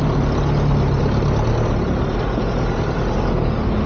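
Open-sided 4x4 jeep driving over rough volcanic sand and rock: a steady low engine hum under an even rumble of the ride.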